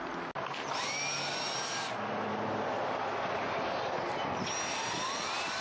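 DeWalt cordless drill backing screws out of a wooden concrete form, in two runs of about a second and a half each, the motor whine rising in pitch as it spins up.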